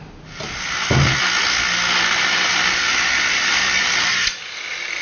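A power tool running with a hissing, grating noise for about four seconds, with a knock about a second in, then cutting off suddenly.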